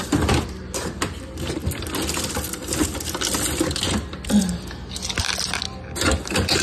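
Rummaging in an open refrigerator: scattered clicks, knocks and rustles of containers and bottles being moved, over a low steady hum.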